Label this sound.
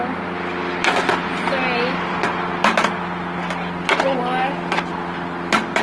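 skateboard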